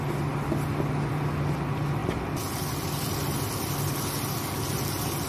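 Onion-tomato masala sizzling in hot oil in a kadhai while being stirred with a wooden spatula, a steady hiss with a few light scrapes of the spatula. A steady low hum runs underneath.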